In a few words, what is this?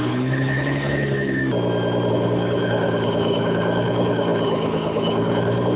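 race car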